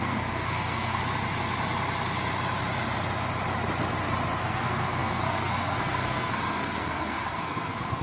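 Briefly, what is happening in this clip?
Farm tractor's diesel engine running steadily at idle.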